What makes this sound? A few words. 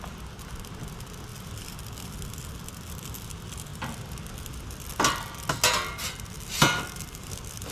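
pizza peel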